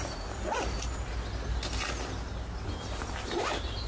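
Two short rasps from a textile motorcycle jacket's fastenings and fabric being worked by hand, about half a second in and again near the end, with a fainter one in between.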